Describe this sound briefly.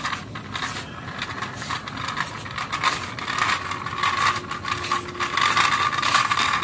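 Plastic pull-along toy car dragged on a string over rough concrete, its plastic wheels and body rattling and scraping with many small clicks.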